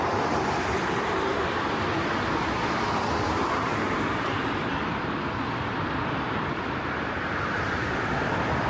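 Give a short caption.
Road traffic on a city street: cars passing, their tyre and engine noise swelling and fading a few times.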